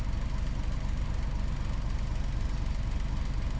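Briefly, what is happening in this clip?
Mitsubishi Fuso Aero Star city bus's diesel engine running with a steady low drone, heard from inside the bus.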